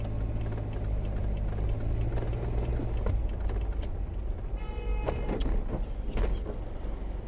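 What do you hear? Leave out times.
Inside a car in slow traffic.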